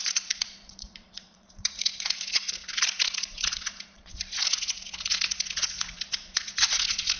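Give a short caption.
Crinkly plastic wrapper of an Apollo chocolate wafer being handled and torn open, close to the microphone.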